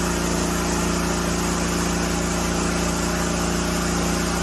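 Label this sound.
generator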